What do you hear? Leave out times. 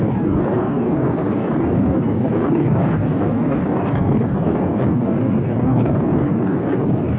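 Steady, loud driving noise of a moving vehicle on the road: engine, tyres and wind blended into one even rush.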